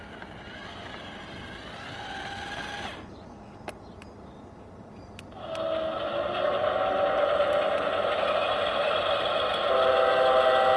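Playmobil RC diesel locomotive's running sound, a steady whirring hum with several whining tones, starting about five and a half seconds in. A quieter sound with wavering tones comes first and stops about two and a half seconds in.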